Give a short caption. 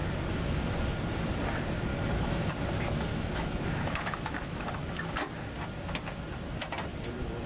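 Automatic PCB component insertion machine running.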